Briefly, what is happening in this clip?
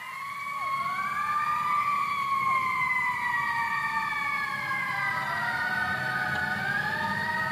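Several siren-like wailing tones that overlap and glide slowly up and down, one over another, above a steady low rumble.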